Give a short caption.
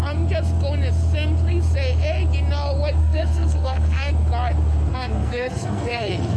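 Transit bus interior.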